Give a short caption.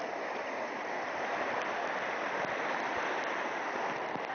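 Shallow, fast river rushing over rocks: a steady hiss of white water, close to the microphone.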